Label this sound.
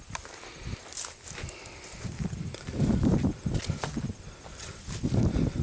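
footsteps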